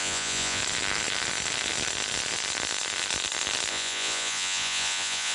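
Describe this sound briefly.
MIG welding arc crackling steadily as a bead is run along the seam of a curved steel box section.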